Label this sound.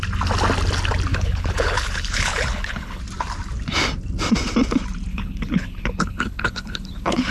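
fish splash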